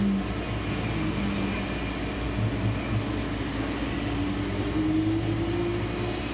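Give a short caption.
Simulated truck diesel engine from a radio-controlled model truck's sound module, running steadily with slow rises and falls in pitch, over a crowd's murmur.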